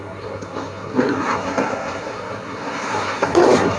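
Slotted metal ladle stirring thick chicken masala and yogurt in a metal pot: a soft, wet scraping, then a few sharp clicks and knocks of the ladle against the pot near the end.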